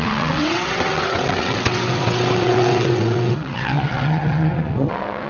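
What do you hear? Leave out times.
Drift cars sliding sideways with their engines revving hard, the pitch swinging up and down again and again as the drivers work the throttle, over the skidding and squealing of spinning rear tyres.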